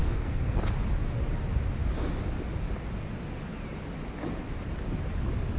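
Wind rumbling on the microphone, with a faint steady high whine above it and a light click about half a second in.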